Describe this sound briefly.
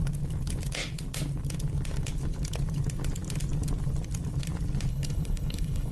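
Open fire burning: frequent sharp crackles and pops over a steady low rumble, with two louder pops in quick succession late on.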